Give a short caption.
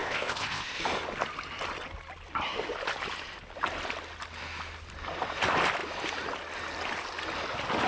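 Water splashing and running through a beaver dam as it drains.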